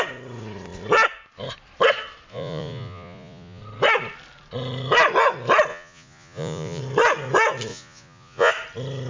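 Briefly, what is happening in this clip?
Nadan (Kerala native) dog barking aggressively in repeated bursts of several sharp barks, with low drawn-out growling between the bursts: guarding against strangers.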